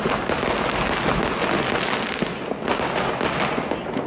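Many fireworks and firecrackers going off at once: a constant crackle with sharp bangs two or three times a second, easing slightly near the end.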